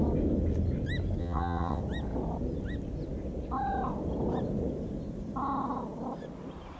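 Great crested grebe calling: three short harsh calls about two seconds apart. Thin high chirps come between them in the first half, over a steady background hiss.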